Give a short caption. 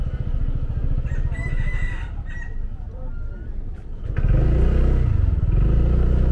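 Motor scooter engine running at low revs.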